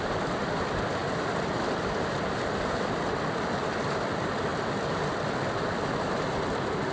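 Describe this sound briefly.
Muddy flash-flood water rushing through a desert wadi, churning over rocks and small rapids in a steady, loud, unbroken rush.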